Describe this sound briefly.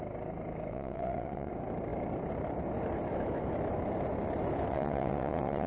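Go-kart engine running under load, heard from a camera mounted on the kart. Its note wavers through a corner.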